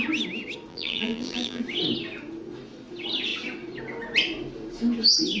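Budgerigar chirping and warbling in short bursts of quick rising and falling chirps, about one burst a second, with a sharper, louder call about five seconds in.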